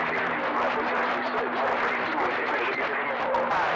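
CB radio receiver putting out heavy static with a weak, garbled voice buried in the noise and a steady low hum under it; the operator calls it real bad bleed over.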